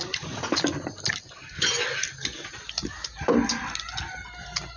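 A rooster crowing, one long drawn-out call starting about three and a half seconds in, over scattered small clicks and smacks of a child eating rice by hand from an enamel plate.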